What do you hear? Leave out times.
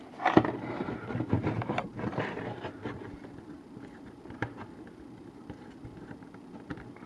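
Handling noise from a printed circuit board being turned over and fingered while a loosened transistor is worked at.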